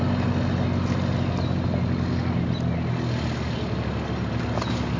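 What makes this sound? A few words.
engine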